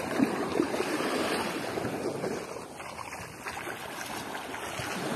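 Steady rushing, churning water with a few sharper splashes, as a hooked fish is fought in at the water's edge.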